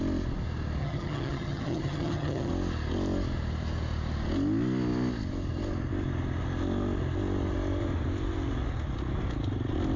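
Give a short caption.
Dirt bike engine running under constant throttle changes, its pitch rising and falling as it is ridden over rough trail, with frequent knocks from the bike over the terrain.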